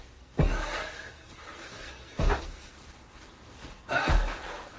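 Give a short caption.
Squat jumps.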